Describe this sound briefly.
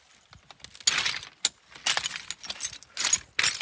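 Footsteps on loose, flat slate stones.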